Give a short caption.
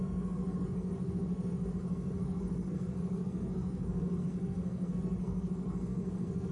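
Steady engine and airflow drone inside the cabin of a Boeing 717-200 airliner, its two tail-mounted Rolls-Royce BR715 turbofans giving a constant low hum with a thin higher tone over a rushing noise.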